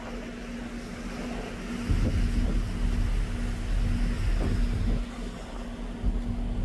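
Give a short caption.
A ferry's engines give a steady, even hum.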